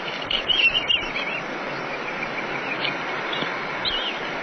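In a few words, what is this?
bird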